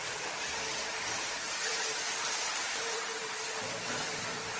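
Heavy hail falling on pavement: a dense, steady hiss of countless small hailstones striking the ground.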